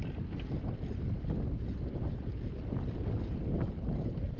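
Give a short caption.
Wind buffeting the microphone of a camera riding on a moving road bike: a loud, steady low rumble.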